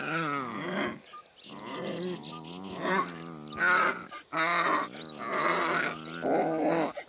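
Three-week-old lion cubs growling and snarling at being picked up by hand, a string of short calls about one a second.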